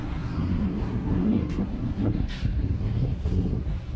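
Wind rumbling on the microphone, with a steady low hum for about the first second.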